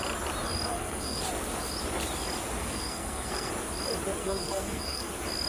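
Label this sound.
cricket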